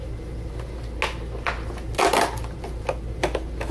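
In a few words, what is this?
cardboard box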